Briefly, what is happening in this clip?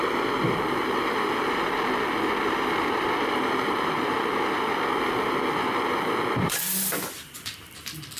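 Gas torch flame hissing steadily against an AA alkaline battery.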